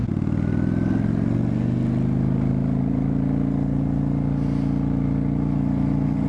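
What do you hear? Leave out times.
1998 Honda VT600 Shadow's V-twin engine, with what the rider believes are open exhausts, running under way.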